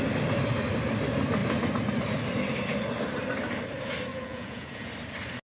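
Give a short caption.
Double-stack intermodal freight train rolling past, a steady rumble of steel wheels on the rails.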